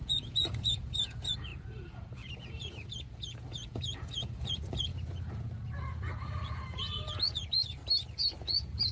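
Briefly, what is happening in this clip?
Ducklings peeping.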